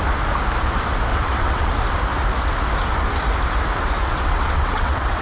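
Steady outdoor background noise with a low wind rumble on the microphone, and a short high bird chirp about five seconds in.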